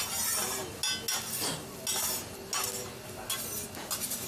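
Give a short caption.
Metal teppanyaki spatula scraping and tapping on a steel griddle as fried rice is scooped into a ceramic bowl and the griddle is scraped clean.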